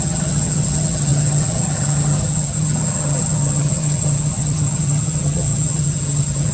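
A steady low engine drone, even throughout, with a constant high-pitched whine above it.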